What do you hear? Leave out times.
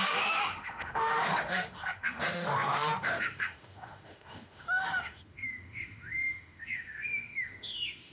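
Domestic fowl calling.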